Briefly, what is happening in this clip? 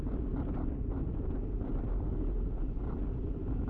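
Steady wind buffeting the microphone of a handlebar-mounted camera on a road bike ridden at speed, a loud low rumble with the bike's road noise underneath.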